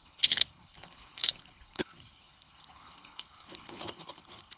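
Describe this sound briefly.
Oyster-encrusted rocks being handled in shallow water.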